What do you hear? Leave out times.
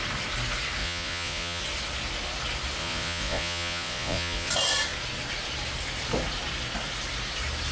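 Chicken pieces frying in hot oil in a frying pan, a steady sizzle, with a few metal clinks of kitchenware.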